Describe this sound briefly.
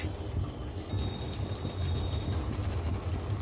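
Steel slotted spoon spreading cooked rice in a stainless steel pot: a soft scrape and rustle of rice, with a few sharp clinks of metal on metal. A low steady hum runs underneath.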